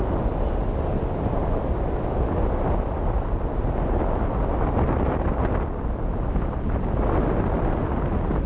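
Loud, steady wind rushing over a camera microphone carried through the air on a paraglider in flight.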